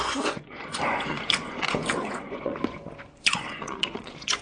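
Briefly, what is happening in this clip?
Close-miked eating of an instant ramen stew: chewing, wet mouth sounds and small clicks of chopsticks and spoon.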